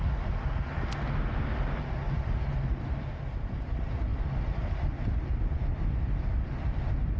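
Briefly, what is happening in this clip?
Steady wind rumble on the microphone of a camera carried on a moving bicycle, with the rolling noise of the ride underneath.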